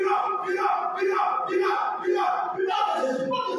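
A group of voices chanting a short cry over and over in unison, about two a second, as a rhythmic prayer chant. The chant breaks off near the end.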